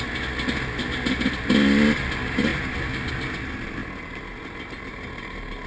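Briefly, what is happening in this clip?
Dirt bike engine running as it is ridden along a trail, the revs rising and falling.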